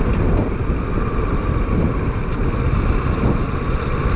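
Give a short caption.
Kawasaki Versys 650's parallel-twin engine running steadily under way, mixed with wind rushing over the helmet-camera microphone and road noise.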